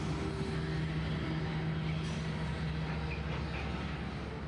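Diesel locomotive at the rear of a hopper train running steadily as it moves away, a low engine drone over the rumble of wheels on rail. The drone eases slightly toward the end.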